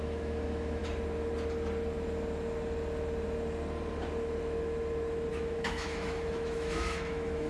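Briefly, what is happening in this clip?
Loader's diesel engine running under load with a steady hydraulic whine as the loader arm lifts.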